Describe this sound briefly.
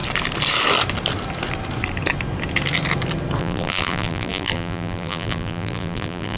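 Clear plastic wrapping crinkling and rustling as a new handbag strap is unwrapped.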